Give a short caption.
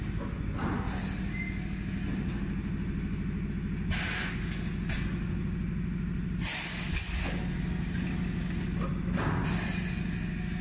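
Semi-automatic PET bottle blow-moulding machine running with a steady low hum.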